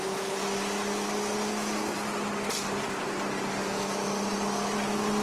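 Straight-piped Nissan RB25DET turbocharged straight-six heard from inside the cabin, pulling steadily with its note rising slowly. A single sharp click sounds about halfway through.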